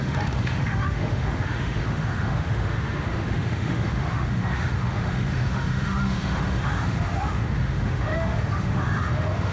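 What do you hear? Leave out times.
Scooter and motorbike traffic passing close on a busy street, over a background of people's voices.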